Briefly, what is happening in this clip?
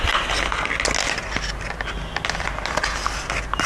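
Cardboard and paper packaging being handled as wired earphones are worked out of their box: irregular rustling and crinkling with scattered small clicks and scrapes.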